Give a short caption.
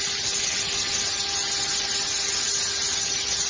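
Heavy-duty 1325 CNC wood router's spindle running with its bit cutting through a wooden sheet: a steady whine under a loud constant hiss.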